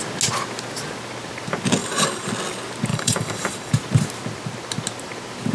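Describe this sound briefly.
Craft knife blade cutting and scraping along sticky patterned paper on a photo block.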